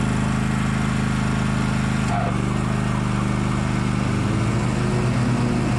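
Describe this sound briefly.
Toro Timecutter 50 zero-turn mower engine running steadily.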